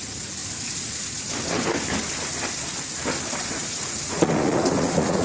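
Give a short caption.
Thunderstorm: steady rain hissing throughout.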